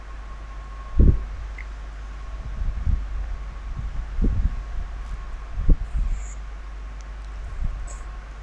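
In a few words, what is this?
thumps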